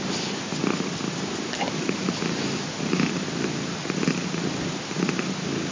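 Angora cat purring faintly, the purr swelling and fading about once a second with each breath.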